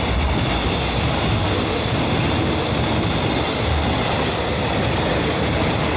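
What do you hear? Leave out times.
An EF210 electric locomotive hauls a container freight train through the station without stopping.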